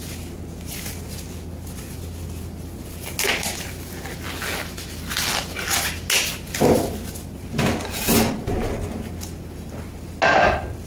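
A jackfruit and a plate being handled and moved on a stainless steel worktop: a quiet start, then a run of short knocks and clunks, and one sharp, loud knock near the end.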